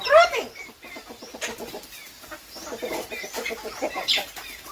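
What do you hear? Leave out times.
Chickens clucking.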